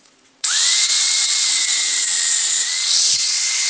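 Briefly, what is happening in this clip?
A few light metal clicks and handling noises.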